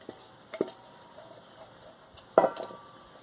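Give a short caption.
A metal bowl knocking as a load of soil is tipped out of it into a plastic basin: a few light knocks.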